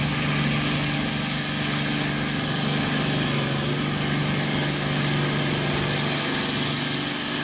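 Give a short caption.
International Harvester 1066 tractor's diesel engine running hard under full load while pulling a weight-transfer sled.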